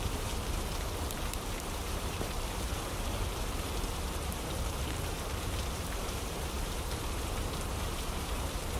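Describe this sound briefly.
Steady rain falling, a continuous even hiss.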